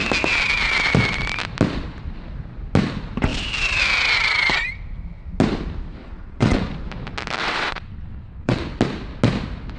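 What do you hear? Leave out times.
A fireworks display: a rapid, irregular series of sharp bangs from launches and aerial bursts over a bed of crackling.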